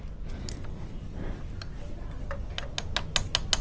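Light metallic clinks of engine parts being handled, then, about three seconds in, a quick even run of sharp clicks, seven or eight a second: a ratchet wrench working a bolt on a Yamaha 125Z engine.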